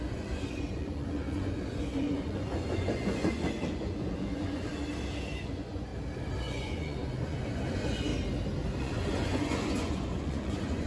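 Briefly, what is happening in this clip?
Double-stack intermodal container well cars rolling past close by: a steady rumble of steel wheels on rail.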